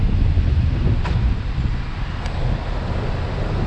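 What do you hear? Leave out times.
Ride noise inside a moving road vehicle: a steady low engine and road rumble, with three sharp knocks or rattles spread through it.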